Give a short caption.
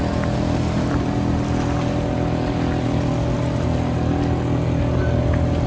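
Boat engine running steadily at an even, unchanging speed.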